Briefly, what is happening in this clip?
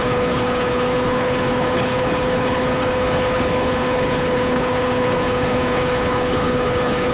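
Loud, steady drone of a small aircraft's motor and propeller, heard from a camera mounted on the airframe.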